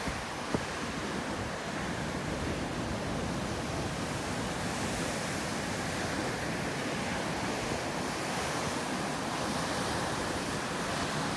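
Large storm waves on Lake Superior breaking on a pebble beach and against an ice-covered rock: a steady, dense rush of surf, with wind on the microphone.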